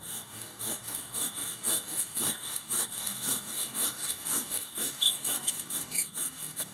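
Curved pruning saw cutting through a small tree branch in quick, even strokes, about three a second, stopping about six and a half seconds in. The saw cuts on the pull stroke.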